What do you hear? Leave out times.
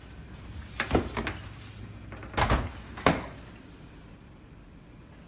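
A handful of short knocks and bumps, about five in all.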